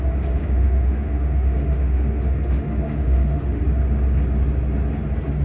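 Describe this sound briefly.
ScotRail Class 385 electric multiple unit on the move, heard from inside the carriage.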